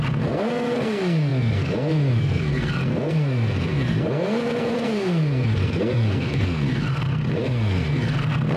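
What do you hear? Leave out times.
Triumph Tiger 1050 Sport's inline-three engine through a GRmoto X Series low-level aftermarket exhaust, revved over and over.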